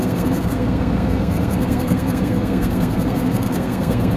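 Semi-soft cleaning brush scrubbing corrosion off a Mercedes-Benz key fob's circuit board: faint, rapid, scratchy back-and-forth strokes over a low steady hum.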